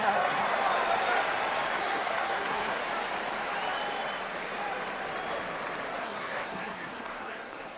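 Large arena crowd cheering and chattering between rounds of a boxing match, a dense steady roar that eases somewhat toward the end.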